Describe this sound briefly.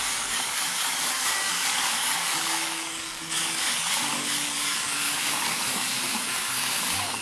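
Corded electric drill with a paddle mixer running at speed in a bucket of thin mix: a steady motor whine.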